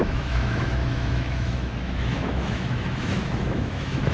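Small outboard motor on an inflatable dinghy running at speed, a steady low drone under wind rushing over the microphone.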